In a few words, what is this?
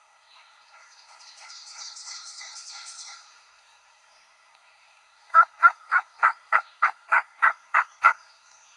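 turkey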